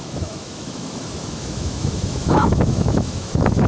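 Wind buffeting the phone's microphone in steady noise, gusting to a heavy rumble in the second half.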